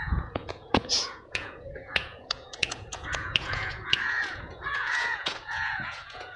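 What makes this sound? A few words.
crow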